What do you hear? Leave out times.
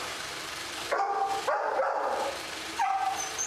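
A dog barking.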